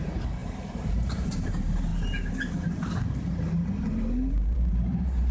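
Bogdan A09204 city bus's diesel engine heard from inside the passenger cabin as the bus accelerates: a steady drone whose pitch rises about three and a half seconds in, then grows louder and deeper toward the end, with a few light clicks and rattles.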